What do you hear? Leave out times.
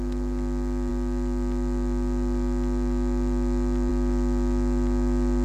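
Steady electrical mains hum with a buzzy stack of overtones, slowly getting a little louder, with a few faint clicks.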